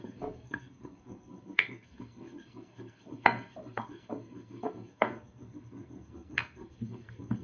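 Chapati dough being rolled out with a wooden rolling pin on a round wooden board: a low rolling rumble broken by about half a dozen irregular sharp wooden knocks as the pin and board clack.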